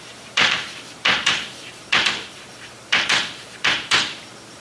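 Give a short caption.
Chalk tapping and scratching on a blackboard as a line of text is written: a string of sharp, irregular clicks, one per stroke.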